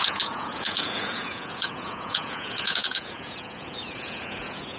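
Fishing reel's drag clicking in short irregular bursts, about fifteen sharp ticks in the first three seconds, as a hooked fish pulls line off the spool.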